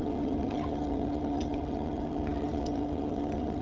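A few faint clicks of a metal fork pressing the dough edge of an empanada against a wooden cutting board, over a steady low hum.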